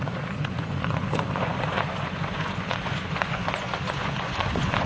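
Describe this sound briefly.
Pickup truck's 5.6-litre V8 running while the truck drives, under a steady crackling rush of tyre and road noise.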